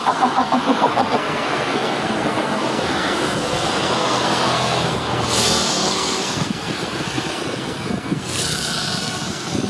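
Steady rushing engine noise with a rapid fluttering pulse in the first second. Two short gusts of wind hiss on the microphone come later.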